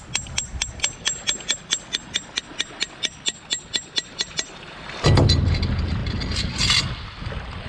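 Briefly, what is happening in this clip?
Spinning reel wound in steadily.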